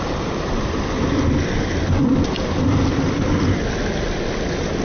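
Steady rush of water pouring over a concrete spillway weir into the pool below. A few louder low bumps and rumbles come and go about two to four seconds in.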